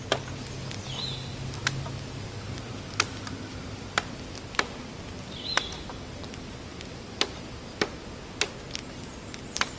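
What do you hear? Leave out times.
Firewood being chopped.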